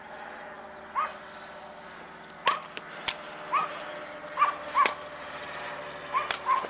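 A dog barking repeatedly in short single barks. Over the barking come a few sharp smacks of a takraw ball being kicked.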